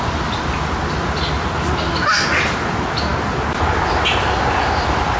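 A crow caws once, loudly, about halfway through, with a weaker second note just after. Faint high bird chirps sound in the background.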